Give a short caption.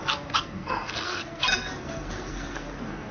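A metal spoon scraping and pressing cooked rice porridge through a fine stainless-steel mesh sieve.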